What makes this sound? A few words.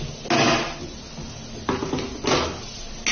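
electric kettle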